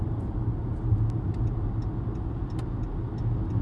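Steady low rumble with a few faint scattered clicks.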